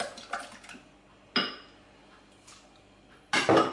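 Glass bowls and kitchen dishes knocking and clinking on a tiled counter: a few light knocks, one sharp ringing clink about one and a half seconds in, and a louder clattering scrape near the end.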